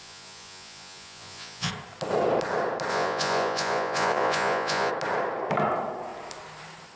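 The back of a hatchet head hammering a steel hole-cutting punch through heavy canvas laid on a wooden floor, cutting a hole for a grommet. It strikes about ten quick blows, roughly three a second, and stops about five and a half seconds in.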